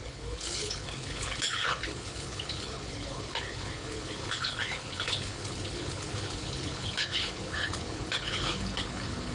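Battered cabbage-and-mustard-green fritters (bakwan) deep-frying in hot oil in a wok, with a steady sizzle. A metal spatula scrapes and knocks against the wok several times as the fritters are pushed and turned, with sharp knocks about one and a half, three and a half, seven and eight and a half seconds in.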